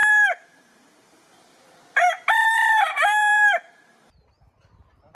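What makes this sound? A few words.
rooster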